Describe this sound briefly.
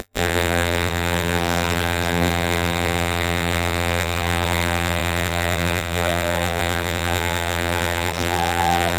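Engine of a small homemade trial tractor running under load as it crawls through deep mud.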